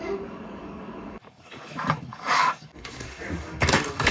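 Handling noises: a few short rustling and knocking bursts as items are moved and set down on a countertop.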